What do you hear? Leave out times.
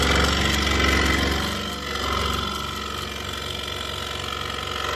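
Pégas scroll saw running, its reciprocating blade cutting through 3/4-inch plywood, with a steady low motor hum. The sound grows louder and softer several times as the cut goes on.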